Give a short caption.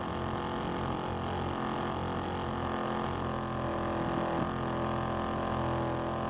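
Propeller-driven RC plane's motor and propeller running steadily, close to the camera, with a droning tone whose pitch shifts a few times as the throttle changes, over rushing air.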